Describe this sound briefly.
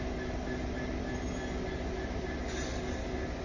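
Class 66 diesel-electric locomotive passing slowly at close range, its two-stroke EMD V12 engine running with a steady drone.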